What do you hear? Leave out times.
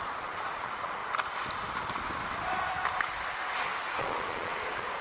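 Ice hockey in play: a steady scrape of skates on the ice, with many sharp clacks of sticks and puck.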